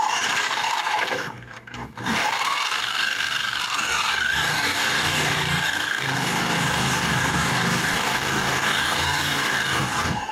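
Reciprocating saw (Sawzall) cutting the steel outer sleeve of the old differential bushing in a Nissan 350Z's rear subframe. It cuts for under two seconds, stops briefly, then cuts steadily for about eight seconds and stops near the end.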